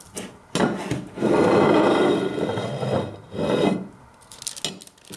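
A metal baking tray scraped and lifted across a kitchen worktop, with greaseproof paper rustling as it is tilted over a plate, followed by a few light knocks near the end.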